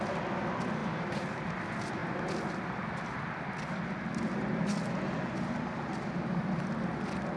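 Footsteps crunching through dry fallen leaves, about two crackling steps a second, over a steady rushing background noise.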